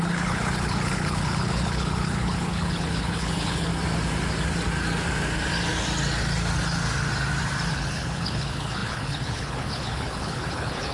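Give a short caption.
A road vehicle passing by.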